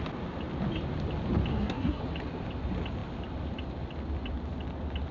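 Rain on a moving car heard from inside the cabin, over a steady low rumble of engine and wet-road noise, with a light, regular ticking about three times a second.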